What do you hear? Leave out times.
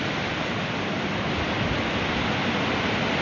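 Strong wind rushing through trees and leaves.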